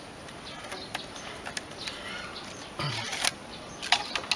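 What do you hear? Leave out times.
Plastic weaving strip being pulled and threaded between the bamboo stakes of a stool frame.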